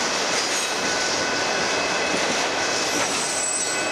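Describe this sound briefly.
Autorack freight cars of a Union Pacific train rolling past close by: a loud, steady rumble and rattle of steel wheels on the rails, with high-pitched wheel squeal that comes and goes.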